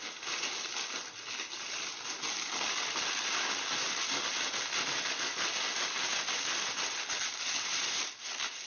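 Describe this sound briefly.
A sheet of thin paper being crumpled by hand.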